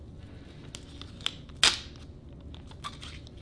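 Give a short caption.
Tyvek tape being peeled, torn and pressed down by hand: irregular short crackling, tearing and rubbing sounds with quiet stretches between them.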